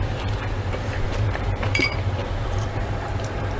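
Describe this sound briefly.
Metal spoon tapping and clinking against a small glass bowl of soup.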